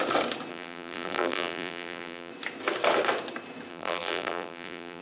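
Dry muesli of rolled oats and whole almonds being swept by hand out of a plastic bowl into a plastic storage container, rustling and spilling in about four short bursts.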